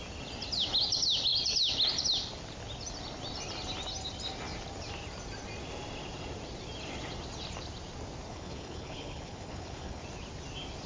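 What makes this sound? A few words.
songbird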